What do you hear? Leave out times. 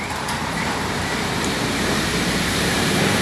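Electric sliding gate in motion: the stainless steel gate rolling along its ground track, driven by its base-mounted motor.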